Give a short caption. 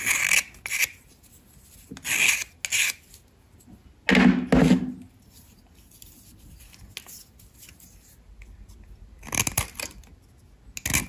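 A small metal knife blade scraping and shaving a dry white bar in short strokes.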